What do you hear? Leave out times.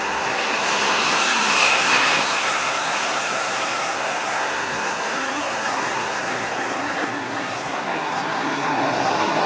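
Road traffic passing close by on a city street: cars, vans and a bus swell up and fade one after another, about four passes, over a steady background of traffic noise.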